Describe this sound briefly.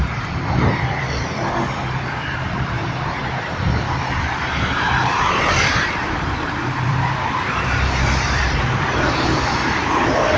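Cars driving past on a road, engines running with tyre noise.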